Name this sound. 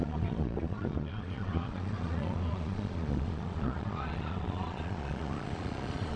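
car engine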